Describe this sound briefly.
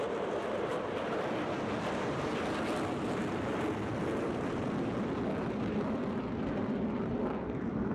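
Formation of military jet aircraft flying over, a loud steady rush of jet engine noise.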